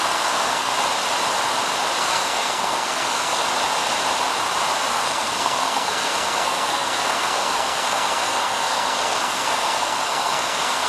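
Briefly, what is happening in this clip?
Steady rushing noise with faint, steady whining tones above it, unchanged throughout, on the audio feed recorded with an FPV plane's DVR footage.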